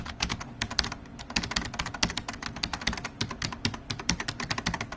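Computer keyboard typing: a fast, uneven run of short key clicks, many a second.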